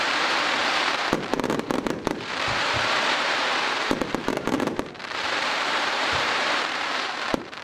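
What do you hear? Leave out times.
A 100-shot fan-shaped fireworks cake (AP Feuerwerk 40-51) firing.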